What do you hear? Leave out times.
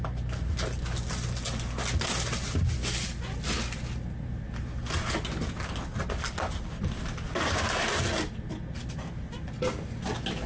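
A cardboard box of Topps Chrome baseball cards being opened and its foil card packs handled and torn open: scattered bursts of tearing, rustling and crinkling wrapper.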